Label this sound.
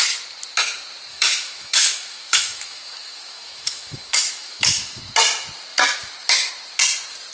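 tool strikes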